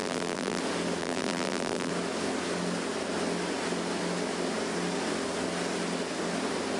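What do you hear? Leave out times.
Tour boat's engine running steadily at cruising speed, a constant low drone with an even hiss of water and wind over it.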